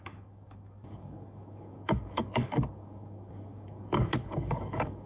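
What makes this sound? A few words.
plastic track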